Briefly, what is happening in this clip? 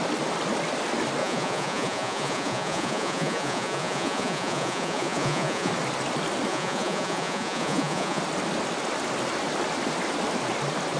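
Shallow river running steadily over a gravel bed: a continuous, even rush of flowing water.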